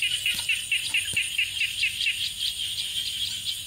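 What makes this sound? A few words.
animal call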